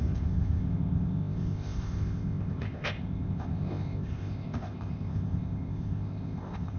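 Steady low room hum with faint rustling and a couple of soft clicks as a thin protective sheet is peeled off a laptop's keyboard and the laptop is handled.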